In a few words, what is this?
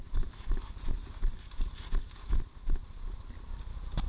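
footsteps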